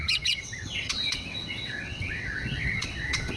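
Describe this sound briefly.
White-rumped shama (murai batu) singing loudly in its fighting 'narung' mode, set off by a training recording: a varied run of whistled phrases and a long buzzy note.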